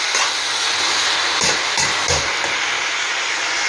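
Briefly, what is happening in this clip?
Stir-fried vegetables (cabbage, carrots, peas, corn and green beans) sizzling in a large frying pan with a steady hiss while a metal spatula stirs them, with scattered sharp clicks of the spatula against the pan.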